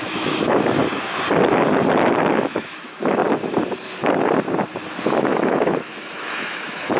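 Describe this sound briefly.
Boeing 747 freighter's four jet engines running at low power with a steady whine as it taxis.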